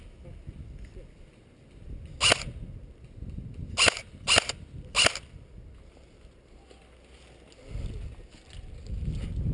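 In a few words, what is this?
airsoft gun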